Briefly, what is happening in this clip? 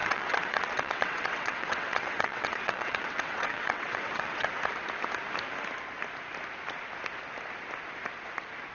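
Audience applauding at length to welcome a speaker.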